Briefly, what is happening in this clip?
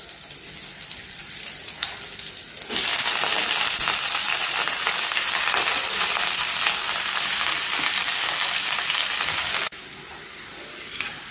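Tempering frying in hot oil in a stainless steel pan.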